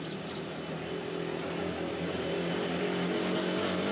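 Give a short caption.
A motor vehicle passing by.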